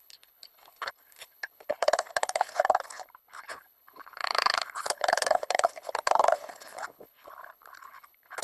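Clear plastic dust bin of a Hoover WindTunnel 2 vacuum being lifted, tipped and tapped to empty collected sand and carpet fibres onto a sheet of paper: scattered small clicks, then two louder stretches of scraping and rattling, one about two seconds in and a longer one from about four to six seconds in.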